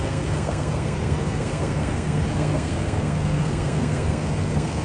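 Small motorboat's engine running steadily while underway, a constant low drone, with a steady rush of wind over it.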